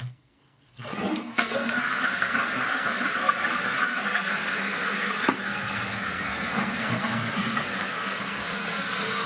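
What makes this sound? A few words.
toilet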